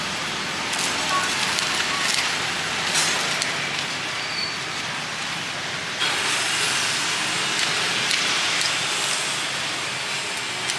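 Beef sizzling and crackling over a charcoal grill: a steady hiss with scattered sharp pops, growing a little brighter about six seconds in.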